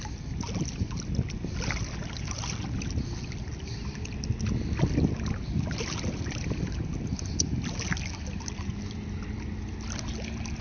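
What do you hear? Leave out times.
Wind rumbling on the microphone over small sea waves lapping, with scattered little splashes of water throughout.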